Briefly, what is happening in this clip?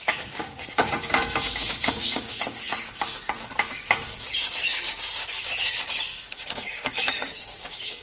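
A toothbrush rubbing and scraping in quick, repeated strokes, working a thick paste of toothpaste and detergent powder in a plastic jug and over a surface.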